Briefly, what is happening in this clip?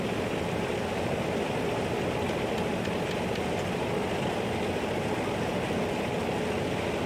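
Hyundai 220LC crawler excavator's diesel engine running steadily under load while its bucket digs out a drain trench.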